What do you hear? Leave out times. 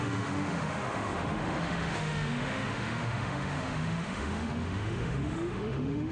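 Several cars drive past one after another, their engines revving again and again in rising and falling sweeps.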